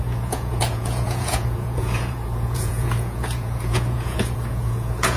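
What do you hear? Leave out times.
Steady low electrical hum with scattered light clicks and taps, a few of them sharper and louder.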